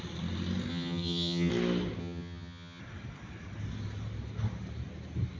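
A motor vehicle passing on the street, its engine and tyre noise swelling to a peak about one and a half seconds in and then fading, over a steady low rumble.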